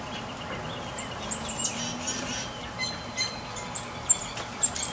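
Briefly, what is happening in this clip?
Wild birds chirping with many short, high notes over a steady background hum.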